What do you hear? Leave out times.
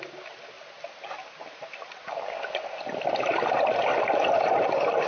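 A scuba diver breathing through a regulator underwater.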